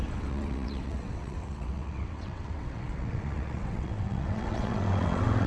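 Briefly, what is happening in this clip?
Outdoor street ambience: a steady rumble of road traffic, with a few short, faint bird chirps.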